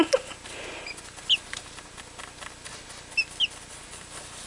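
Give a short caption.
Two-day-old Pekin chicks peeping: faint, short, high peeps scattered through.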